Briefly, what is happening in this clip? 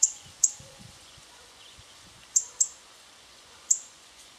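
European robin giving short, sharp, high ticking calls, some single and some in quick runs of two to five.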